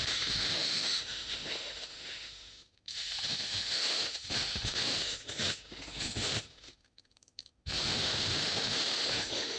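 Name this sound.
plastic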